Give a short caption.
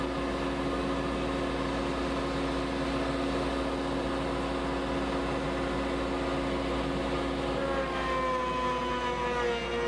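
Table-mounted wood router running steadily at speed.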